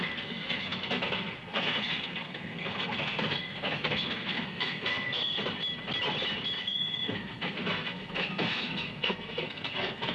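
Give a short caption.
Ore train rolling close by: steel wheels and wagons clattering and rattling over the rails, with a steady high wheel squeal running through it.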